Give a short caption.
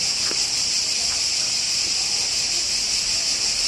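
Cicadas buzzing in a steady, dense summer chorus, a continuous high-pitched hiss.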